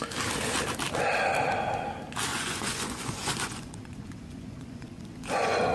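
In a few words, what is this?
sigh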